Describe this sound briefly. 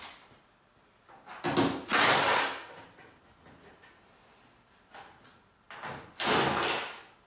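Irregular knocks, clunks and scraping handling noises, a dozen or so, from hands-on work on a convertible top's rear window curtain and its fittings inside the car.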